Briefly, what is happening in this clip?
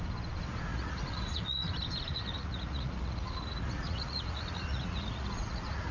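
Outdoor ambience of many small bird chirps and calls over a steady low rumble.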